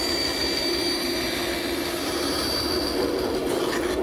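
Bandsaw running steadily while it cuts a row of closely spaced kerfs into the end of a hardwood board, sawing the feathers of a featherboard. A thin high whine over the motor hum fades out about three seconds in.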